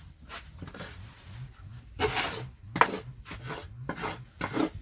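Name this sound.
scraping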